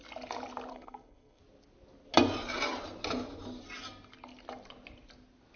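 Water dripping and splashing as squares of testaroli are lifted out of a pot of hot water with a perforated metal skimmer. There is a sudden sharper knock or splash about two seconds in.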